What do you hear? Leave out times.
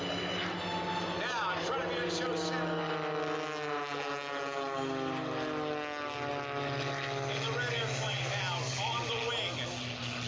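Aerobatic propeller airplane's engine and propeller droning steadily overhead.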